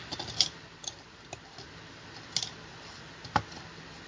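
Scattered sharp plastic clicks and taps as a toy car transporter's plastic trailer and a small 1:72 scale toy car are handled and fitted onto its decks, the loudest about half a second in, two and a half seconds in and near the end.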